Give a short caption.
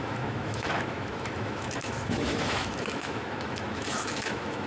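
Packaging of a cream being opened by hand.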